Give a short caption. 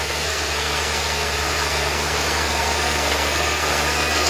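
New Holland T6050 tractor's six-cylinder diesel engine running steadily under load as it pulls a plough through rough ground, growing steadily louder as the tractor comes closer.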